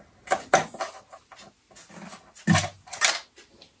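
A handful of light clicks and taps from fingers handling cables and small parts inside an opened iMac, with a louder pair near the end.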